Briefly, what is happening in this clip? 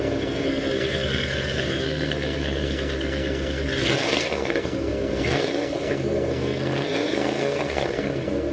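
Exhaust of a 1996 Dodge Ram 1500 through a Flowmaster Super 44 chambered muffler, heard at the tailpipe.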